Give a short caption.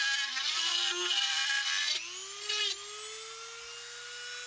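Dremel rotary tool with a small carving bit cutting into wood.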